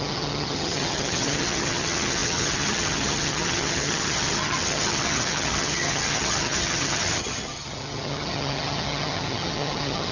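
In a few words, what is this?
water slide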